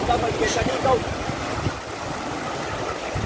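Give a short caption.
Sea surf breaking and washing over rocks along the shore, a steady rushing noise.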